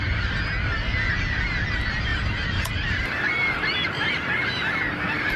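A large flock of waterbirds calling continuously, many overlapping calls at once. A low rumble under it drops away about halfway through, and there is one sharp click around two and a half seconds in.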